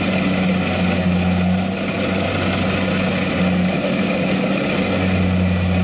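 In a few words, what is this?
combine harvester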